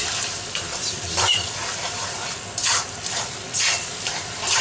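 Food sizzling in a cast-iron kazan while a utensil stirs and scrapes through it, about one scraping stroke a second, as eggs are mixed into the frying mix. One sharp clink about one and a half seconds in.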